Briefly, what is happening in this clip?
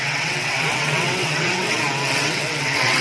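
Dirt-bike engines revving hard as the racing motorcycles pass on the dirt circuit, their pitch rising and falling with throttle and gear changes, several bikes overlapping at times.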